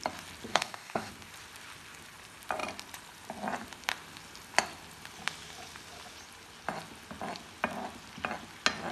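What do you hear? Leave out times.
Chopped onions frying in hot oil in a wok, stirred with a steel spoon. Under a steady sizzle.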